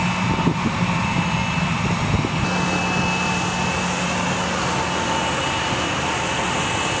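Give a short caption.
The MQ-4C Triton's single turbofan jet engine running at low power, a steady high whine over a low rumble as the drone rolls out and taxis. The whine's strength and pitch mix jump abruptly a few times.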